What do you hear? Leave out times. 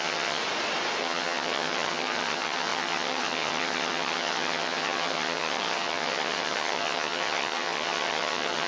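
The Eisbach river's standing wave: fast water pouring over a ledge and breaking into white water, a loud steady rush that never lets up.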